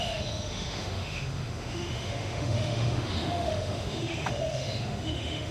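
Morning birdsong from several birds: many short, high chirps and calls, with a lower call of about half a second repeating every second or two. A single brief click sounds about four seconds in.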